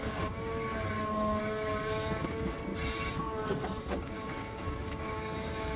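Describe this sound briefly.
Hydraulic crane of a 5-ton grapple truck at work: a steady machine whine that shifts slightly in pitch as the boom and grapple swing. A few sharp clicks and knocks sound along the way.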